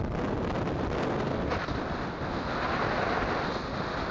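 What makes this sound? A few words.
wind noise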